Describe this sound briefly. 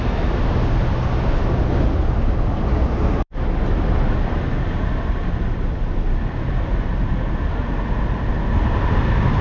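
Downtown city traffic noise with a steady low rumble of cars and the street.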